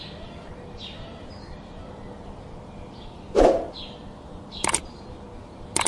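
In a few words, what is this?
chirping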